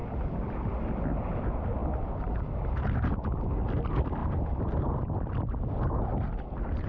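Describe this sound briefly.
Surf and whitewater rushing, with wind buffeting a GoPro action camera's microphone while surfing.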